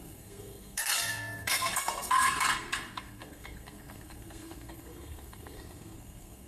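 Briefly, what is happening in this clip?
Dishes and utensils clattering.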